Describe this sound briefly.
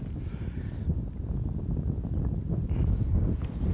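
Wind buffeting the microphone.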